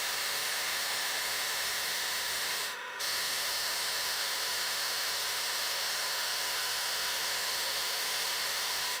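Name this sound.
impact wrench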